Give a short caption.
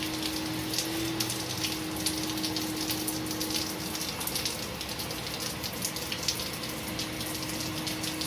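Rain spattering and dripping on wet ground and flooded pavement: a steady wash dotted with many small drip ticks, over a faint steady low hum.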